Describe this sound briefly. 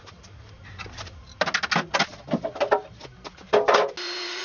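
Sharp knocks and clicks from handling a band saw's lower wheel housing.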